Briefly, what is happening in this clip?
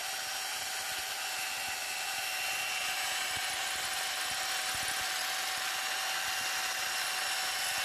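Electric drill in plain rotary mode, without hammer action, running steadily with an 8 mm masonry bit grinding into a brick.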